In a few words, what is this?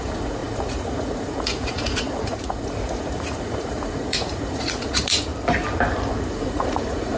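simmering pot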